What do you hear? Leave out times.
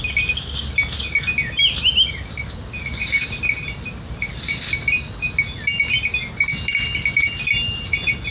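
Goats browsing through dry brush: repeated rustling, crackling and snapping of twigs and leaves as they pull at the shrubs and push through the undergrowth, with faint short high-pitched tones throughout.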